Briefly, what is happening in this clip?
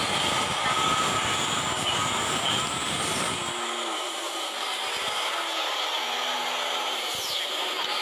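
Off-road competition vehicle engine revving up and down over and over, with voices in the background.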